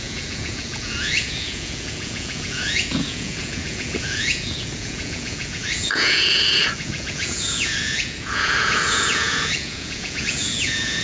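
Draft beer running from a portable beer server's tap into a glass mug: a loud hiss about halfway through, then a softer hiss a couple of seconds later. Behind it, a high rising chirp repeats about every second and a half.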